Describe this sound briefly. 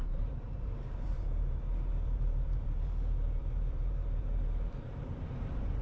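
Semi truck's diesel engine running at low speed, heard from inside the cab as the truck creeps forward.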